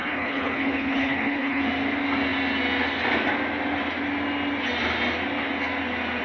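JCB crawler excavator travelling on its steel tracks: the diesel engine runs steadily with a humming tone over a continuous rattle and clatter from the tracks.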